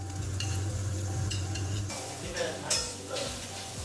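Aromatics sizzling in hot oil in a stainless steel wok as potatoes and shallots are tipped in. A metal spatula then stirs and scrapes against the wok, with a few sharp clinks a little past halfway, over a steady low hum.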